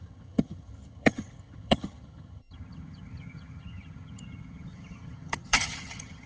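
Four sharp knocks about two-thirds of a second apart over faint outdoor ambience. Near the end, a golf club strikes the ball with a click, followed at once by a brief rushing noise, the loudest moment of the shot.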